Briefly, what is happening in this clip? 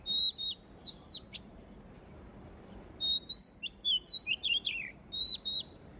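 Male oriental magpie-robin (kacer) singing.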